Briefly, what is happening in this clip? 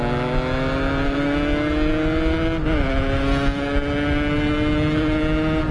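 Yamaha RX-King single-cylinder two-stroke motorcycle with a loud exhaust, heard from the rider's seat: it runs steadily.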